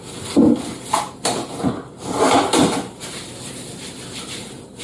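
Kirkland Stretch-Tite plastic cling wrap being pulled from its box and crinkled around a cut onion, in several short rustling bursts over the first three seconds, then quieter handling.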